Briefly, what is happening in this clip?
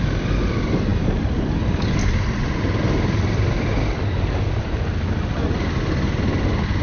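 Honda CRF dirt bike being ridden, its engine and road noise running under a steady low rumble throughout.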